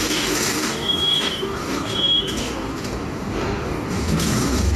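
Empty wire shopping trolley rolling, its wheels and basket rattling, with a thin high squeal that comes and goes. About four seconds in, a deeper rumble swells up as the trolley rolls onto a moving walkway.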